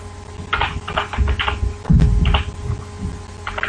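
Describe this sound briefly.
Typing on a computer keyboard.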